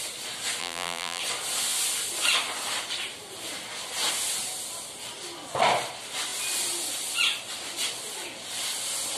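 Steady hiss from a clip-on microphone, with soft rustling and one sharp knock about five and a half seconds in as its wearer moves.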